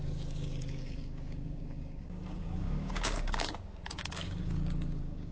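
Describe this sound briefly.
A car engine idling steadily.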